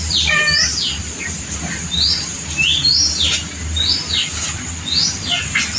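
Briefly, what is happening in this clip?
Small birds chirping: a scatter of short, high, quickly rising or falling chirps, over a low steady hum.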